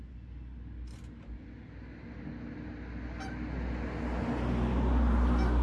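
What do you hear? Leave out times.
A motor vehicle passing by.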